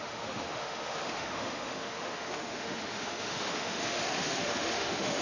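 Ocean surf washing in with some wind noise, swelling louder over the last two seconds and then cutting off suddenly.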